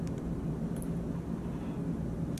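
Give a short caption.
Sharp clicks of a long-necked utility lighter being triggered.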